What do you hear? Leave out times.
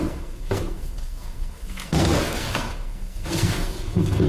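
Cabinet drawer and plastic storage box being handled as gel bottles are put away: irregular knocks and clatters with soft rustling between.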